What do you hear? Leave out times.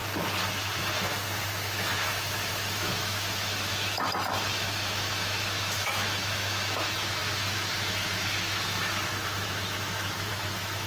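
Chicken pieces sizzling in an aluminium pot on a gas burner while a wooden spatula stirs and scrapes them.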